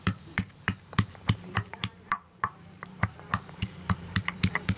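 Stone pestle pounding garlic cloves in a stone mortar for ginger-garlic paste: sharp, regular strikes at about three a second, with a brief pause about three seconds in.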